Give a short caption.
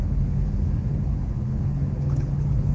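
A motor vehicle's engine passing close by.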